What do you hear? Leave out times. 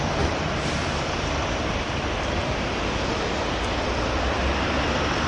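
Outdoor vehicle engine noise.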